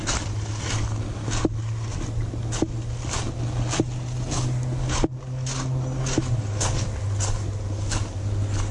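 Footsteps crunching on a gravel path at an even walking pace, about one step every half second or so, over a steady low hum.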